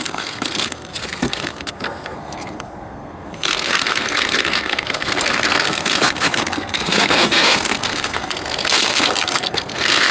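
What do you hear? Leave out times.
A taped cardboard box and its paper wrapping being torn open by hand: repeated ripping, crinkling and crumpling of paper and cardboard.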